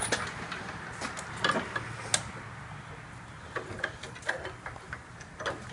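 Bench vise being wound shut on a braided AN hose fitting: faint, scattered metal clicks and knocks from the vise handle and jaws over a low steady hum.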